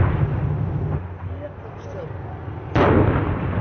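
Self-propelled howitzers firing: the rumble of a previous shot dies away at the start, then one sharp report about three seconds in rolls off over about a second.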